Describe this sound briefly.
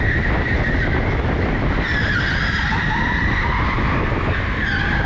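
Onboard sound of an electric go-kart lapping an indoor track at speed: a steady rush of motor and rolling noise.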